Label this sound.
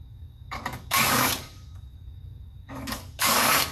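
impact driver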